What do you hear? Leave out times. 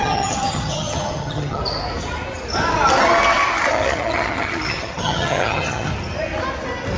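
A basketball bouncing on a hardwood gym floor during live play, with players and spectators calling out over it in the gymnasium.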